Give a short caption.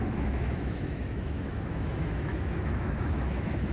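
Freight train of double-stack intermodal well cars rolling past: a steady rumble of steel wheels on rail with occasional clicks over the joints.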